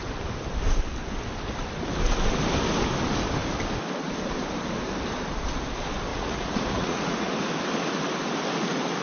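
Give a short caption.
Sea surf washing over and around rocks: a steady rush of breaking waves.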